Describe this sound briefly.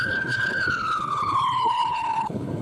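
Police motorcycle escort's siren wailing.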